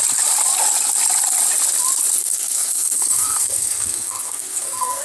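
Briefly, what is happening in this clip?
Water poured from a basin through a wooden-framed sieve into a plastic basin, draining the soaking water off cracked pigeon peas.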